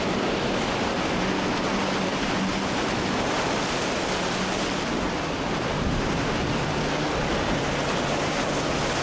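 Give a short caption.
Waves surging and wind on the microphone, under the steady drone of a small boat's outboard motor running under way through the chop.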